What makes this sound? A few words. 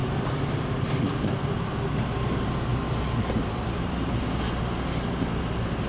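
tow truck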